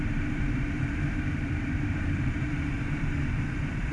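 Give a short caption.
Car driving at a steady speed: the engine runs with a continuous low hum, mixed with tyre and road noise.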